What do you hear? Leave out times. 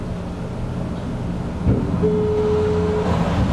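Mobile phone ringback tone.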